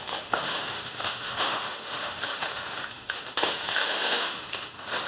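Clear plastic wrapping crinkling and rustling as it is pulled off a wooden cutting board, with a few sharper crackles.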